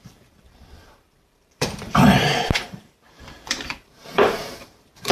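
Handling noise from taking apart a Ridgid angle grinder's head. About one and a half seconds in there is a rattling scrape with a sharp click. Several short knocks follow as the grinding disc and flange parts are handled and set down.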